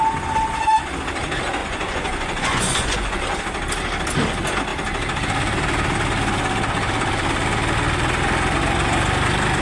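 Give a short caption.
Farmtrac 60 tractor's three-cylinder diesel engine running while driving on the road, growing steadily louder as it pulls.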